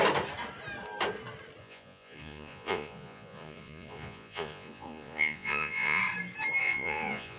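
A rooster crows once, about five and a half seconds in, for roughly two seconds. Before it come a few sharp knocks of a wooden stirring stick against a tin can.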